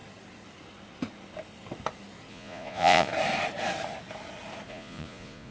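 Hard plastic parts of a stick vacuum's dust container and filter assembly being handled: a few sharp clicks, then a scraping rub lasting about two seconds.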